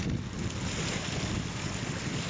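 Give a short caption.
Wind buffeting the microphone in uneven gusts, over the hiss of small waves washing on a beach.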